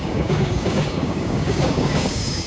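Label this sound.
freight train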